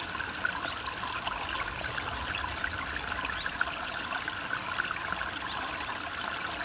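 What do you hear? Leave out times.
Small forest stream running over stones: a steady trickling with many tiny splashes, even throughout.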